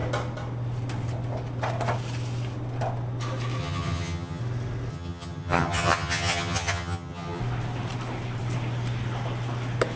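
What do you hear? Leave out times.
Kitchen clatter of metal tongs and plastic bento trays being handled as fried chicken is packed, in several bursts.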